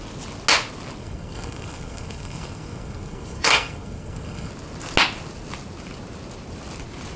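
Bubble wrap popping under a toddler's pressing hands: three sharp, separate pops a couple of seconds apart, the middle one a quick double.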